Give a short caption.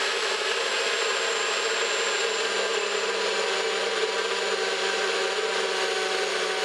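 Nutribullet 900W Pro Series blender motor running steadily at one speed, blending a smoothie; an even, loud whine that holds its pitch throughout.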